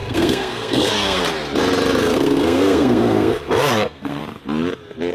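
Dirt bike engine revving, its pitch rising and falling several times, with one quick high rev about four seconds in before it drops away.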